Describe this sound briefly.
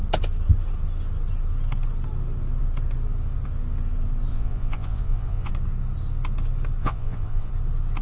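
Irregular keystrokes on a computer keyboard, a few taps at a time with pauses between, over a steady low hum.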